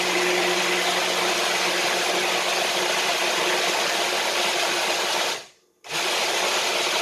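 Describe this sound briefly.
Small personal blender motor running in three bursts.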